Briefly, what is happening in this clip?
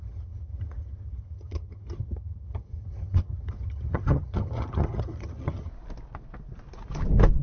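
Someone moving inside a pop-up truck camper shell and pushing up its spring-assisted roof.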